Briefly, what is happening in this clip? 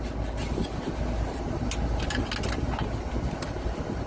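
Metal clipboard clip clicking and scraping against a glass Coke bottle's crown cap as it is levered in an attempt to pry the cap off, bending the clip.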